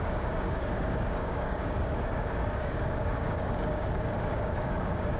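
A vehicle in motion: a steady, even rumble of engine and road noise with a faint constant hum above it, no changes throughout.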